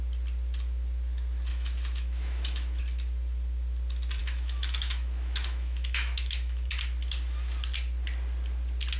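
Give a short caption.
Computer keyboard keys tapped in short, scattered bursts with pauses between, over a steady low hum.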